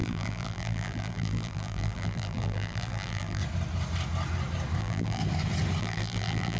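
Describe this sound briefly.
WDM-3A diesel-electric locomotive's ALCO engine running as it hauls the train, a steady low rumble drawing nearer.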